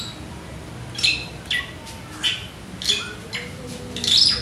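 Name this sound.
animal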